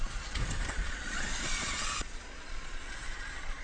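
Micro RC crawler's prototype LGRP brushless motor and drivetrain whining as it crawls, the pitch rising and falling with the throttle, with a few sharp knocks of the tyres and chassis on the rocks. The whine stops abruptly a little over two seconds in.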